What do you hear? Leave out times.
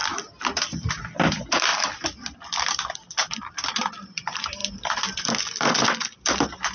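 Plastic snack bags and candy wrappers crinkling and rustling in irregular bursts as they are handled and set out.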